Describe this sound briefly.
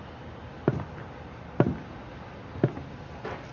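Slow footsteps of hard-soled dress shoes on a hard floor.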